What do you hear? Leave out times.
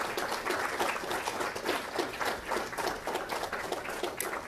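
Audience applauding.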